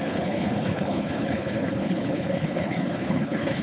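Vintage tram ACEGAT 447 passing close by, its wheels running on the street rails with a steady rumble.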